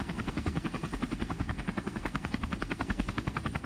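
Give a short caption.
Helicopter rotor beating steadily in a rapid, even chopping pulse, with a thin high whine held throughout.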